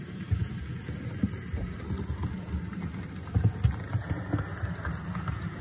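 Model steam locomotive running along the layout's track: a steady low rumble of motor and wheels with irregular small clicks and knocks.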